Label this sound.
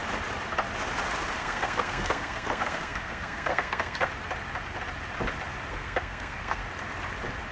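rain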